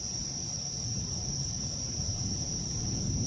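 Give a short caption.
Steady high-pitched chirring of night insects.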